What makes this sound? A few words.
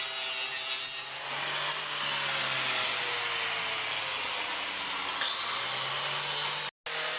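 angle grinder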